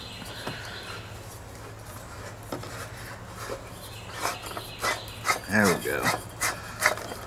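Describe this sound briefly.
One-pound propane cylinder being screwed into a Mr. Heater Little Buddy heater: plastic and metal rubbing and scraping.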